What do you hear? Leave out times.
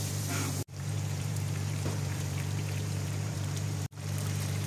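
Hot oil sizzling and bubbling as food deep-fries.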